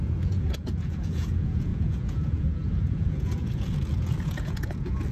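Steady low drone of a Boeing 787-8 passenger cabin, with a few sharp clicks and knocks as the in-flight entertainment handset is pulled from its armrest holder and handled.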